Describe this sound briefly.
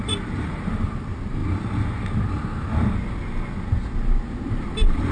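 Low rumble of slow road traffic and a motorcycle moving among cars.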